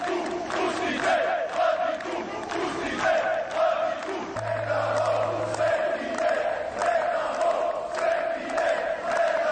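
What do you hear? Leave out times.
A large crowd of marchers chanting together in a loud, sustained unison.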